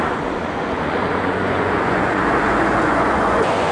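Steady road traffic noise: a low rumble with a hiss, swelling a little in the middle.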